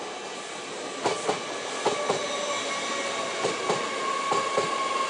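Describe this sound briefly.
LNER Azuma (Hitachi Class 800-series) express train running past, its wheels clicking in pairs as each bogie crosses the rail joints, over a steady rumble and a high whine.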